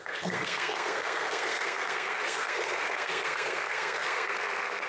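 Audience applauding: a few first claps, then full, steady clapping within half a second.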